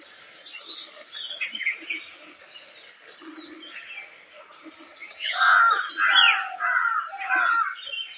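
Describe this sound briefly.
Birds chirping and calling on and off, with short sweeping notes.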